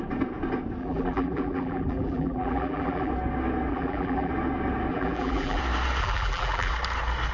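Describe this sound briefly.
Race car engines at high revs heard from inside the cockpit, the note rising and falling through the gears, first a Porsche race car on a circuit and later a rally car.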